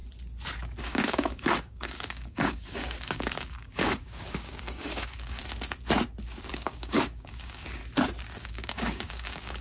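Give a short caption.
Thick, doughy clay slime being squeezed, folded and stretched by hand, air trapped in it making irregular sharp pops, sizzles and crackles.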